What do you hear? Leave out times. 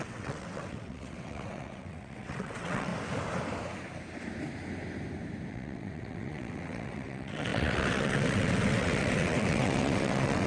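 Small ocean waves breaking and washing up a sandy beach, the rush swelling and falling with each wave, with wind buffeting the microphone.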